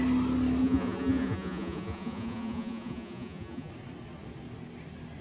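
A motor vehicle's engine passing by: a steady hum that is loudest at first, drops slightly in pitch about one and a half seconds in, and fades away.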